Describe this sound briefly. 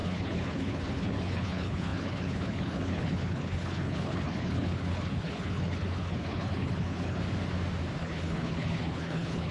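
Harbour ferry under way.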